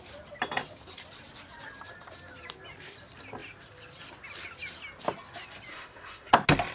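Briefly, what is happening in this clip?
A cleaver chopping lemongrass on a thick wooden chopping block.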